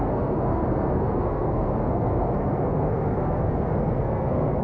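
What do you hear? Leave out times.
Waterfall crashing into a churning plunge pool, heard from right beside the falling water: a loud, steady rush, heaviest in the low range.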